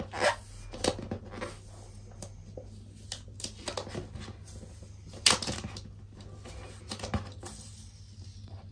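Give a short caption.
Packaging of an electric shaver being opened and handled: crinkling, tearing and scattered sharp clicks and taps.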